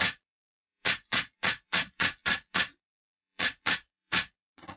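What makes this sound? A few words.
knock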